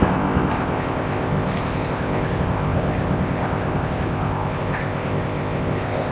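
Outdoor city ambience: a steady low rumble of distant traffic, with a few faint high chirps.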